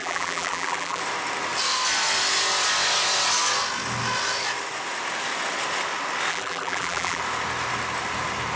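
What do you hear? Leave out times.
Shopsmith Mark V table saw with a stacked dado blade starting up and running, cutting a series of grooves in a wooden board held in a jig. The harsher, brighter stretches are the blade biting into the wood.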